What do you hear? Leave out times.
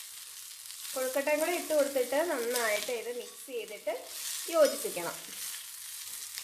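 Steamed rava dumplings sizzling in hot oil with a chilli and curry-leaf tempering in an iron kadai, stirred and tossed with a steel spoon to coat them in the seasoning.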